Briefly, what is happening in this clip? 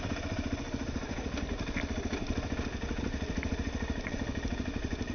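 Quad bike engine running under way on a dirt trail, with scattered light ticks.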